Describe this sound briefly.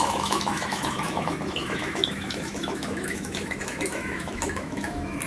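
Orange drink pouring from a plastic bottle into a drinking glass.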